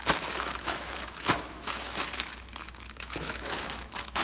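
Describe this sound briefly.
Irregular crinkling and rustling, with scattered short knocks and clicks.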